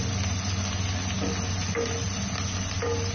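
Sliced onions sizzling in oil in a metal karahi as they turn brown, stirred with a wooden spoon that scrapes and knocks against the pan a few times.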